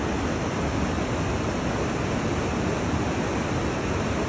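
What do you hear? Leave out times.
River rapids.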